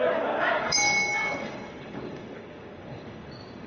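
Boxing ring bell struck once about a second in, giving a clear ring that fades within about half a second, over voices in a large hall. It marks the end of a round.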